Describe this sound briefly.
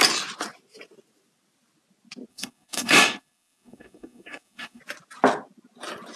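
Pages of a spiral-bound kraft-paper sketchbook being handled and turned: a few separate paper rustles and swishes.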